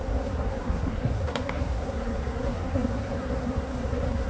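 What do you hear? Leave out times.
Honeybee colony buzzing in a steady, dense hum around its opened nest in a brick wall cavity, during a cut-out. A few light clicks from handling are heard now and then.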